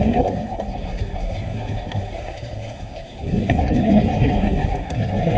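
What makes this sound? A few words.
scuba bubbles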